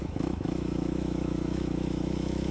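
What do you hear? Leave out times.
Yamaha YFZ sport quad's engine running under throttle.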